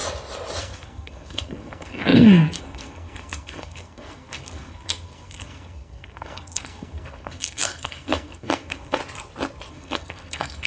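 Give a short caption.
Close-miked eating of mutton biryani by hand: wet chewing and lip smacks with small clicks.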